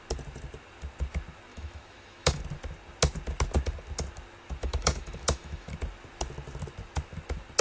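Typing on a computer keyboard: a quick, irregular run of key clicks, each with a soft low thud, pausing briefly about two seconds in before carrying on.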